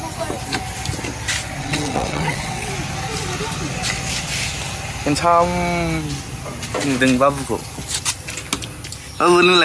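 A steady low hum runs throughout, under brief snatches of a voice. There is one drawn-out call about five and a half seconds in and a shorter one about a second later.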